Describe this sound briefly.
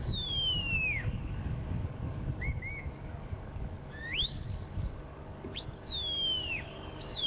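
Herding whistle commands from a border collie handler working cattle, a long series of sharp whistles.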